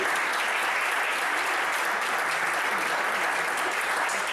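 A small seated audience applauding with steady clapping at the end of a talk.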